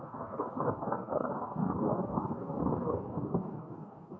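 Thunder crackling and rumbling, loud at first and dying away over about four seconds.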